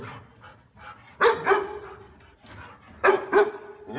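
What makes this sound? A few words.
dog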